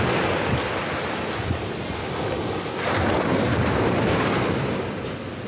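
Small waves breaking and washing up a sandy beach, one wave swelling loudest about halfway through and then fading back. Wind buffets the microphone.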